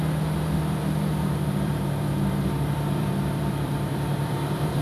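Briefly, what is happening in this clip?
Vehicle engine droning at a steady cruise over road noise.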